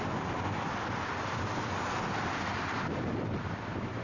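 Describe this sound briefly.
Airbus A340-300's four CFM56-5C turbofans running at taxi power as the jet taxis up, a steady jet noise with a faint whine, with wind buffeting the microphone.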